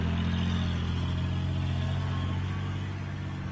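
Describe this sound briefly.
Heavy diesel engines of a dump truck and a bulldozer running steadily under load. The engine sound cuts and changes abruptly several times.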